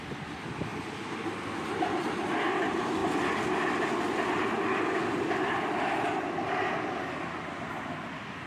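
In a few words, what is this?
metro train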